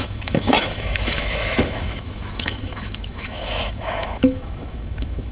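Close-miked eating and food handling: a hand mixing and squishing rice and curry on a steel plate, with chewing and a few sharp clicks. A short metallic clink of dishes about four and a half seconds in.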